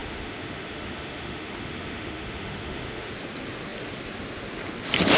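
Low steady outdoor hiss of creek water; about four and a half seconds in, a sudden loud burst of splashing and rustling as a hooked trout thrashes at the surface.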